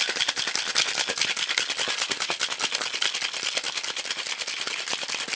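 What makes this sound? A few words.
cocktail shaker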